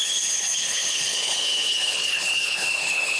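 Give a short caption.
Garrett GTP30-67 gas turbine running steadily at speed with a high whine over a rushing exhaust.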